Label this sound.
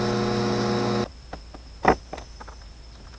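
welding arc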